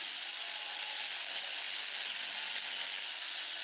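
Electric toothbrush running steadily, its brush head pressed against a small plastic toy figure.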